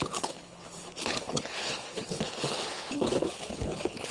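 Cardboard box being opened and its contents handled: several sharp knocks and clicks from cardboard flaps and foam packing, with crinkling of a plastic bag.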